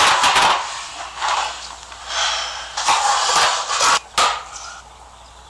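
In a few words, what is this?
liquid pouring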